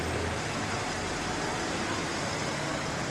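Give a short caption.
Road traffic on a busy city street: a steady wash of car engines and tyres.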